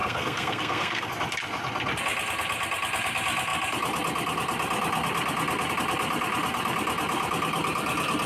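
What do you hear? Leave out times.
Engine of a portable drum concrete mixer running steadily as the drum turns a batch of concrete, with a few sharp clicks in the latter part.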